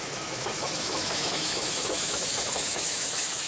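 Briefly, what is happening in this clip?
A train passes.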